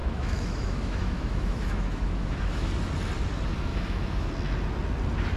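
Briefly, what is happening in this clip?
City street traffic: cars driving through a downtown intersection, a steady low rumble of engines and tyres.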